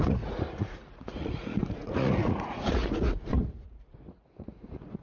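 Footsteps crunching in snow, with rustling as a cardboard box is carried, and a single loud thump about three and a half seconds in.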